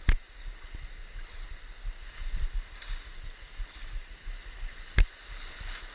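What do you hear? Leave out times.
Shallow surf washing and churning around the waterline, heard close up through an action camera, with a steady low rumble of moving water. Several sharp knocks from handling.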